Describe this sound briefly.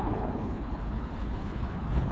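Road traffic running past, a steady mix of cars and heavier vehicles.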